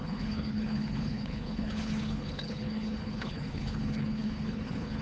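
A steady engine drone with an unchanging pitch, and a few faint light clicks over it.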